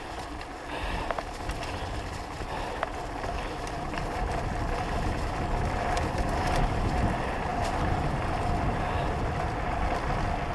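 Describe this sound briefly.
Wind buffeting the microphone of a camera on a moving mountain bike, with tyres rumbling over a gravel track and the bike rattling on the rough surface.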